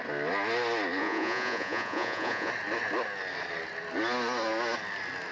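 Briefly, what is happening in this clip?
Honda CR250 single-cylinder two-stroke motocross engine under hard riding: it revs up through the gears and drops back again and again, with the throttle shut off briefly several times.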